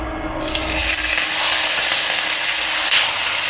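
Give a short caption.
Pork belly pieces sizzling in hot oil and caramelised sugar in a wok.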